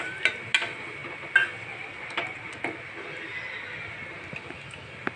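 Steel ladle stirring boiled drumstick pods into thick masala gravy, clinking and knocking against the metal pot about half a dozen times, over a faint steady hiss.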